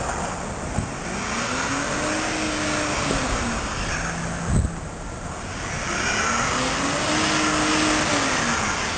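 Vehicle engine revving up and dropping back twice, each swell lasting about three seconds, over a steady rumble. There is a short knock about halfway through.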